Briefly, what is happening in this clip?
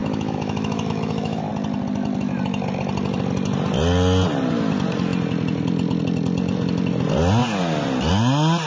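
Two-stroke chainsaw cutting into a pine trunk at full throttle.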